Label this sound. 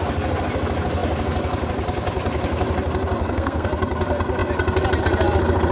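traction engine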